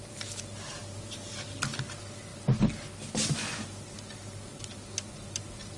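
Whiteboard marker tapping and scratching in short ticks as words are written on the board, over a steady electrical hum. Two loud knocks come a little under three seconds in.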